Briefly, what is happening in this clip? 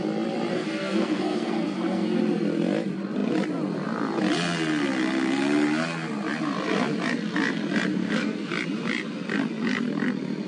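Motocross bike engines racing on a dirt track, revving up and down as the riders work the throttle.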